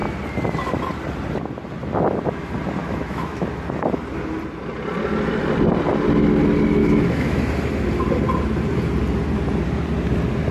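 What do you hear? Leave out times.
Boat engines running under load in a harbour, with propeller wash churning the water and wind buffeting the microphone.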